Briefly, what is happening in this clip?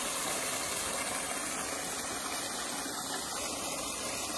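Steady rush of water gushing from a pipe and splashing into a brick water tank.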